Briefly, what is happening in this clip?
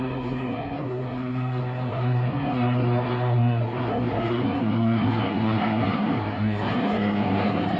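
Lockheed C-130 Hercules four-engine turboprop approaching and passing low overhead: a steady propeller drone with a low hum that grows steadily louder.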